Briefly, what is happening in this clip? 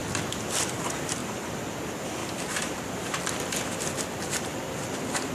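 Scattered plastic clicks and taps as a charging roller is fitted into a Kyocera TaskAlfa 1800 drum unit housing.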